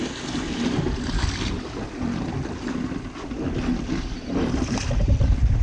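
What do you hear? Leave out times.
Wind buffeting the microphone on a small boat at sea, over a steady low hum, with waves and water splashing against the hull now and then.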